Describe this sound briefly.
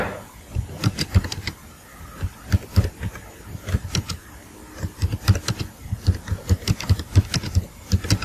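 Computer keyboard being typed on.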